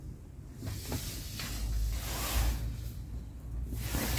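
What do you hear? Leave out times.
Glossy magazine pages being turned by hand: two soft paper rustles.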